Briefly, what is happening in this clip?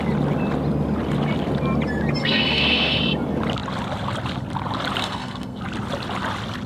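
Shallow water splashing and sloshing as a person in waders wades and drags an inflatable kayak along the shore.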